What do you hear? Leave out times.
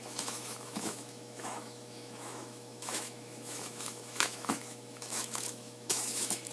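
Plastic wrapping and a fabric drawstring pouch crinkling and rustling as they are handled, in irregular bursts with a few sharp clicks, over a steady low hum.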